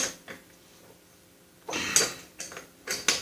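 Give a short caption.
Light metal clicks and clinks in scattered short clusters as a lawn tractor's rear wheel hub hardware is fitted onto the axle by hand and with pliers.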